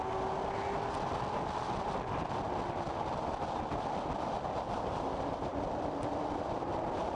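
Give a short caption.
Late Model Stock race car's V8 engine running hard, heard from inside the cockpit. Its pitch slowly rises and falls a few times as the car laps the oval, over a constant dense roar of engine, drivetrain and tyre noise.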